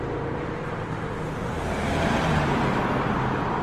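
City street traffic: a steady rumble of engines and tyres, with one vehicle passing close and growing louder about halfway through.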